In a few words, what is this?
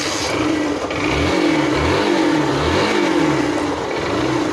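motorcycle engine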